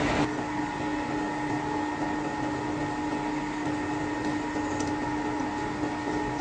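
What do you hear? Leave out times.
Steady electric machine hum with a constant mid-pitched whine, most likely a metal lathe's motor running.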